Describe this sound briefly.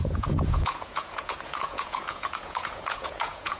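Two horses' hooves clip-clopping on a wet paved lane, a quick, irregular run of hoof strikes.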